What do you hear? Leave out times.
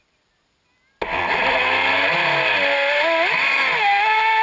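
Traxxas Spartan RC boat's brushless electric motor.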